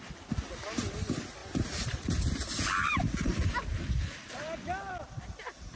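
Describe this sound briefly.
Snowboard sliding and scraping over packed snow.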